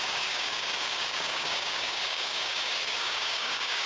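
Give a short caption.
Loud, steady sizzling of chopped pork and beef innards frying in hot oil in a wok, just tipped in on top of garlic, onion and chili.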